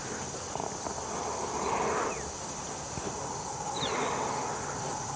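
Steady high-pitched chorus of insects such as crickets, with a few faint rustles and short chirps over it.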